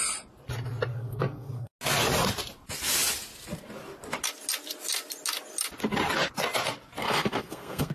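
Handling noise of kitchen appliances: a run of clicks, knocks and scrapes as plastic lids and a dish-drying cabinet's cover and door are worked, with a brief low hum about a second in.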